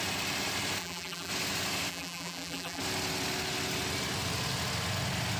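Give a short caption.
Cummins diesel engine of a Powerica 750 kVA generator set running steadily at constant speed, a loud continuous drone.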